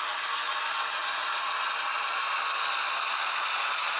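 HO-scale Athearn Genesis ES44AC model locomotive running toward the microphone, its Soundtraxx Tsunami DCC sound decoder playing a GE diesel engine sound through a small onboard speaker, mixed with a steady mechanical rattle.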